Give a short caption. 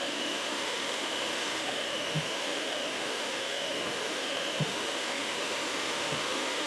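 Electric mixer running steadily with a motor whine, whipping cream and sweetened condensed milk toward stiff peaks for an ice cream base.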